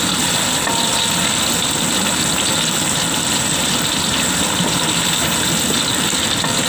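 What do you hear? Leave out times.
Tilapia pieces deep-frying in hot oil in a steel wok, a steady high sizzling hiss as a metal ladle stirs them.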